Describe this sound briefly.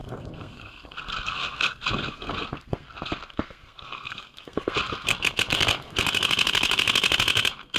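Paintball markers firing.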